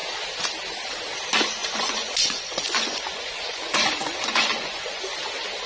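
Dry bamboo sticks knocking and clattering: about five sharp clacks over a few seconds, against a faint steady hiss of running water.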